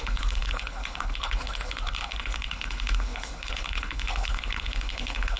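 Fast, continuous typing on a 60% mechanical keyboard with Gateron Creamy Oil linear switches (Oil King housings with cream stems), GMK keycaps and a 1.5 mm PLA half-plate in a 3D-printed Bakeneko60 case: a dense stream of keystrokes with a nutty clack.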